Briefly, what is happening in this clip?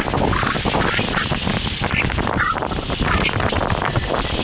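Ford backhoe's diesel engine running steadily under gusty wind buffeting the microphone.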